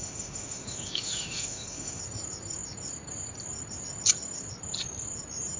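Insects chirring: a steady, pulsing high-pitched trill, with a few sharp clicks in the second half.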